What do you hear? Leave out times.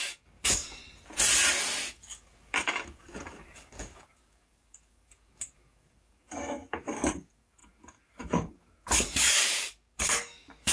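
Harbor Freight pneumatic rivet gun setting pop rivets.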